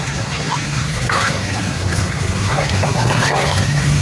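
Pool water trickling and lapping as a chimpanzee handles a cup in the water, with small splashes about a second in and again after three seconds, over a steady low hum.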